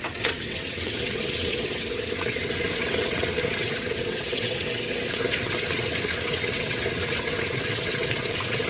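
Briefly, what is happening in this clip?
Top-loading washing machine running empty.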